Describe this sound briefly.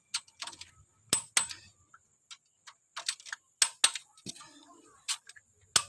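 Sharp metal clicks of a torque wrench and socket on the cylinder-head bolts of a Toyota Kijang 5K four-cylinder pushrod engine, repeated bolt after bolt, as the head bolts are rechecked at their final 7 kg torque.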